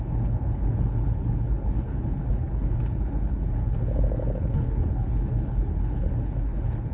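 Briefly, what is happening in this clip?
Car driving on city roads: a steady low rumble of engine and road noise.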